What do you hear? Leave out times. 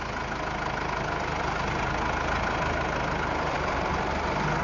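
Farm tractor engine running steadily while powering the hydraulic log-loading crane on a forestry trailer.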